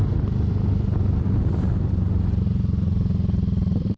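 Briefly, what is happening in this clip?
Engine of a moving road vehicle running steadily, heard from on board.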